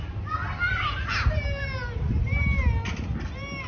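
Children's high-pitched voices calling and squealing, a run of short sliding calls, over a low steady rumble.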